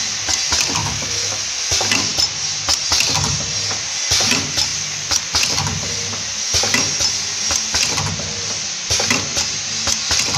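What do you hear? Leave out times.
SJIII-F100 automatic powder sachet filling and sealing machine running through its cycles, with a steady rhythm of clacks and knocks, a low hum that rises and falls with each cycle, and a steady hiss.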